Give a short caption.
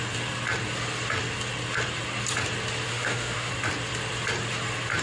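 Epson SC-P405 DTF printer printing onto roll film.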